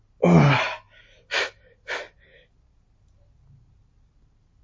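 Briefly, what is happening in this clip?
A man's heavy breathing of effort during incline dumbbell presses.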